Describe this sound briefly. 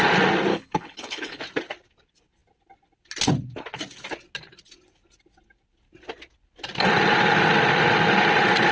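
Metal lathe cutting a metal flange: a steady run of machining noise from the turning spindle and the tool in the cut.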